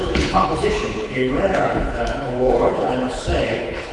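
A man speaking, reading aloud.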